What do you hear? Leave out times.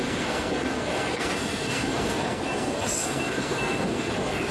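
The tail of a long freight train of autorack cars rolling past on jointed rail, wheels rumbling and clattering.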